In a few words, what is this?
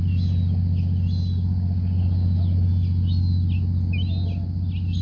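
gull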